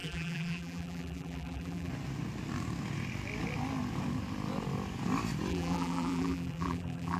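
Motocross dirt bikes racing past on the track, their engines revving up and down as the riders work the throttle, loudest about halfway through.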